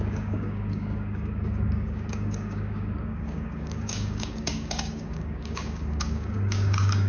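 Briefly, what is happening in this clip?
Crisp fried puri (golgappa) shells crackling.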